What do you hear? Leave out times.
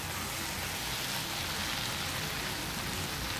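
Diced tomatoes sizzling steadily as they hit a hot frying pan of sautéing onion and bell pepper and are stirred in with a spatula.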